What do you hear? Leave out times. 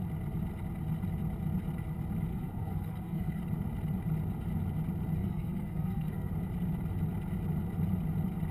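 Single-engine Cessna's piston engine and propeller running at low power as the plane taxis, a steady drone.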